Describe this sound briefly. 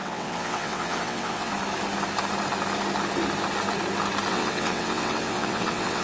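Steady hum and hiss of aquarium aeration: an air pump running and air stones bubbling.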